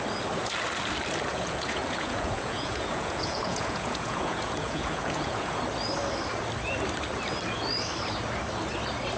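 Water splashing and dripping as fish are shaken out of a bamboo lift net into a mesh keep net, with a brief louder splash about half a second in. Small birds chirp now and then in short, high, falling calls.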